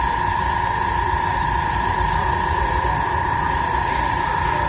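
Gravity-feed airbrush spraying paint onto a canvas board: a steady hiss of air and paint, with a steady high tone running under it.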